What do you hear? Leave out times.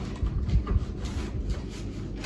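Soft, irregular rustling and tapping.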